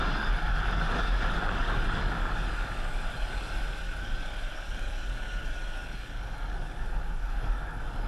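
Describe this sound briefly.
Wind rushing over the microphone of a moving vehicle, with a steady low rumble underneath.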